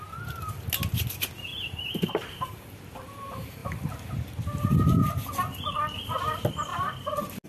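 Chickens clucking, a string of short pitched calls, mixed with a few sharp clicks. A dull thump about four and a half seconds in is the loudest sound.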